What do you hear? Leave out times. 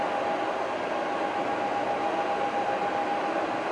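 Steady hum of city street traffic heard from high above. A faint, steady mid-pitched whine runs through it.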